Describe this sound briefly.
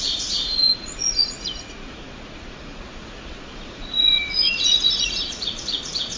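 Songbirds singing in a wilderness field recording.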